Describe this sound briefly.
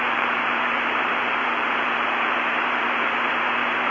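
Steady hiss with a low constant hum from an old, narrow-band broadcast audio line, unchanging throughout, with no other sound on it.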